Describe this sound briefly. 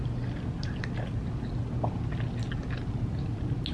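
A person chewing a bite of bacon cheeseburger close to the microphone: soft wet mouth clicks and smacks.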